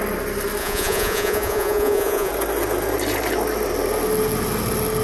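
Handheld immersion blender running steadily, puréeing cooked leek, potato and cauliflower soup until creamy: a constant motor whine over churning liquid, with a few short clicks.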